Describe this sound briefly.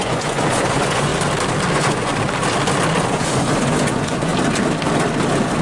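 Heavy rain hitting a car, heard through an open side window as a dense rush full of drop impacts.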